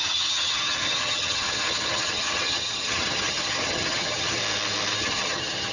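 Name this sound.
power tool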